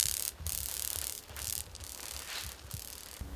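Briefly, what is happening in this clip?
Insects buzzing.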